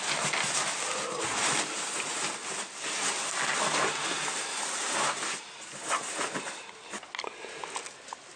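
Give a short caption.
Crinkling and rustling of plastic packaging being handled.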